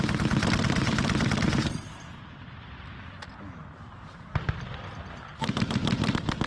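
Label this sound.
machine gun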